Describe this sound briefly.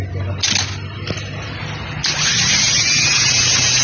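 A wrench working a car battery terminal.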